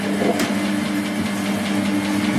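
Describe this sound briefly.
Samsung WW80J5555FWEU front-loading washing machine in its wash stage: the drum motor hums steadily while water sloshes in the drum.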